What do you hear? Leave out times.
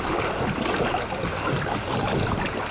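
Shallow water sloshing and splashing against a Sea-Doo jet ski's hull as it is moved through the water by hand, in irregular splashes. Wind buffets the microphone throughout.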